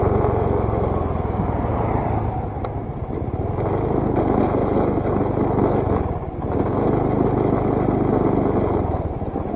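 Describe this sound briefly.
Scooter engine running while it is ridden, with road and wind noise.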